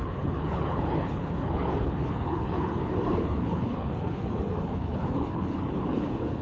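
Steady low rumble of a Boeing 737 jet airliner's engines as it flies past low on final approach to land.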